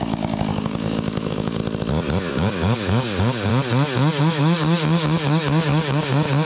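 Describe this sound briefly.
Stihl MS 461 two-stroke chainsaw cutting through a fallen log.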